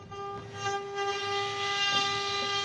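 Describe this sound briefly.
Multi-spindle CNC wood router running, its spindles giving a steady high whine while the bits cut a carved relief panel.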